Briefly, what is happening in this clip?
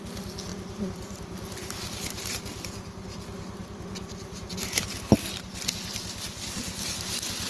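Swarm of honeybees buzzing steadily on an exposed wild comb. Frequent sharp crackles and rustles of dry grass stems are heard over the hum.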